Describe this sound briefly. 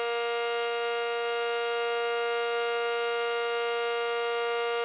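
ACA Cyclone outdoor warning siren sounding a loud, steady tone that holds one pitch without winding up or down.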